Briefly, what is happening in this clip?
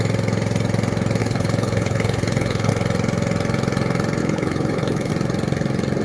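Boat engine running steadily as it drives a wooden barge across the water.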